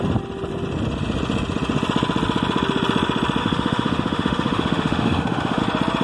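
A motorized bicycle's small petrol engine running steadily while under way, with a rapid, even putter of firing pulses.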